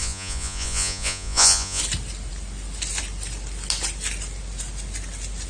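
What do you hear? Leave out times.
Clay slime being folded and kneaded by hand, giving soft sticky clicks and pops.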